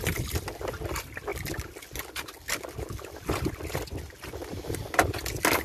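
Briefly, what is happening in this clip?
Wind buffeting the microphone in gusts, over water lapping against the hull of a small outrigger fishing boat at sea, with irregular small knocks.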